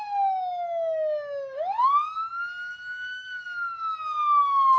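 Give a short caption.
Police siren wailing, starting suddenly: a quick rise and slow fall in pitch.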